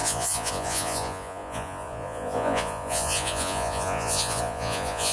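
Foil trading-card pack wrapper crinkling and rustling as it is handled and torn open, in two spells of quick, irregular crackles.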